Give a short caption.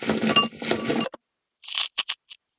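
Paper gift bag and a plastic bag of wrapped chocolate caramels rustling, crinkling and tearing as they are opened, in irregular bursts with short pauses. Later the foil-wrapped candies tumble and clink into a glass bowl.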